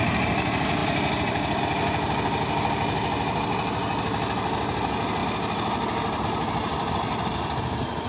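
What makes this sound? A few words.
boat engine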